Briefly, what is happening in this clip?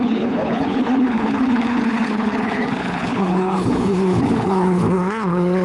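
Hillclimb race cars running hard up the course, one after another. The engines rev up and drop back again and again through the gear changes.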